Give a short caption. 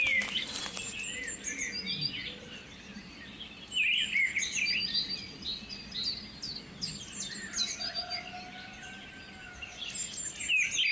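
Small birds chirping and calling again and again, short quick notes with pauses between.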